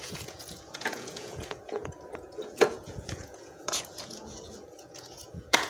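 Handling noise: irregular clicks and knocks over low rustling, with a sharp knock about two and a half seconds in and another just before the end.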